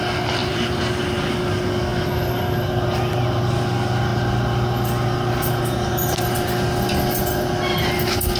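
Steady mechanical hum from a running rotisserie smoker's drive motor, holding one constant low tone, with a single sharp click about six seconds in.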